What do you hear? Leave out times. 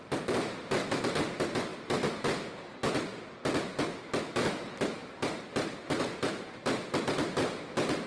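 Fireworks display.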